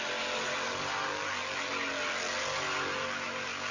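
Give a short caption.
A motor vehicle's engine running hard, its pitch stepping up and down.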